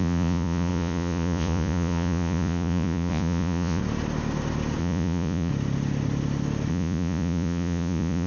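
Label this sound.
car engine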